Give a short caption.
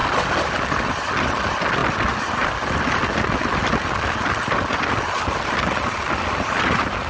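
Steady rush of wind and wheel-on-rail noise at the open door of a Rajdhani Express passenger coach running at speed.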